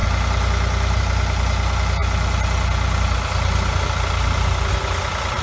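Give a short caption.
Ford 4500 industrial backhoe's three-cylinder engine running steadily at low revs while the front loader's hydraulics lift the bucket.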